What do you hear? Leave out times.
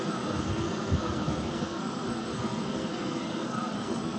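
Small horizontal milling machine running, its disc cutter machining the side-lock slot of a steel surgical forceps. A steady mechanical whine and hum.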